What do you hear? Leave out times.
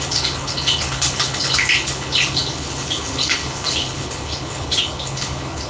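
A cat drinking from a dripping kitchen tap: a run of small, irregular wet ticks and drips on a steel sink.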